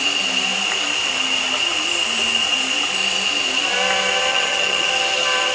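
Steady high-pitched drone of rainforest cicadas. Under it runs a line of low notes stepping up and down, and a steady chord of higher tones comes in about two-thirds of the way through.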